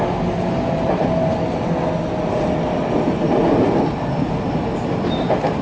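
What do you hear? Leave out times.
Electric commuter train running on the rails, heard from inside the front car, with scattered clicks from the wheels over joints and points. A motor whine slowly falls in pitch as the train slows into a station.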